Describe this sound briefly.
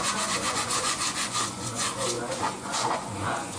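Kitchen knife sawing through thin slices of meat on a wooden cutting board: a quick run of short strokes, the blade rubbing and scraping against the wood.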